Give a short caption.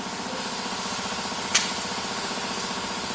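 Vacuum-forming machine running idle: a steady, fast-pulsing mechanical hum.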